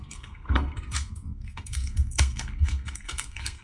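Irregular light clicks and scrapes from a prying tool worked under the plastic backlight layers, against the metal back of a MacBook Air keyboard, as the sheets are lifted away.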